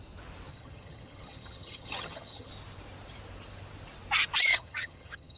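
Eurasian jay calls: harsh screeches, a faint one about one and a half seconds in, then a louder cluster of three close together near the end. A steady high chirring of crickets runs underneath.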